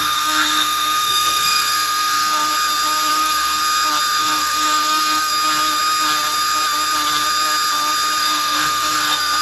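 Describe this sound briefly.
Handheld Dremel-type rotary tool spinning a small burr against pine knot wood.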